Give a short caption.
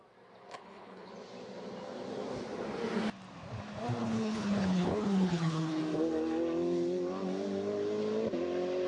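Ferrari 488 Evo race car's twin-turbo V8 driven hard uphill, its engine note rising and falling as it shifts and brakes for bends.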